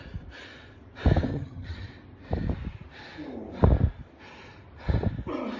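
A man's heavy, forceful breathing, four hard breaths about a second and a quarter apart, with fainter breathing between them: catching his breath between heavy single reps of a rest-pause leg press set.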